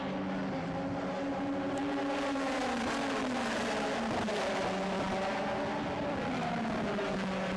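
Several DTM race cars with V8 engines running hard together, their overlapping engine notes sliding down and back up in pitch as they brake and accelerate.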